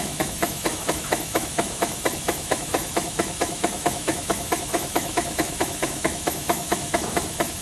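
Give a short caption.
Small model steam engine built from a KLG spark plug, running on compressed air.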